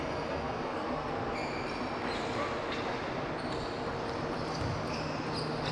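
Basketball game sounds echoing in a gym: a ball bouncing on the hardwood court, short high-pitched sneaker squeaks, and faint players' voices.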